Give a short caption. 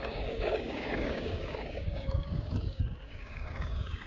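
Giant Reign E+ electric mountain bike riding fast down a dirt trail: tyres rumbling and rattling over the ground, with wind buffeting the camera microphone.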